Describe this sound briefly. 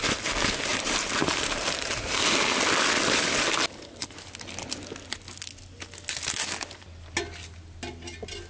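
Plastic outer jacket of an insulated flexible vent duct crinkling as it is cut and handled.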